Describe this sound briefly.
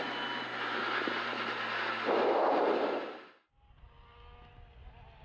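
Skoda Fabia R5 rally car's 1.6-litre turbo four-cylinder and road noise heard from inside the cabin at speed.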